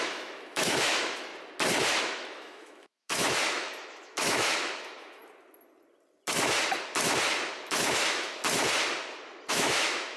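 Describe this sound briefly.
Firearm shots fired in quick strings, several shots each, every shot ringing out and fading. The strings break off abruptly several times, as in a string of separate range clips.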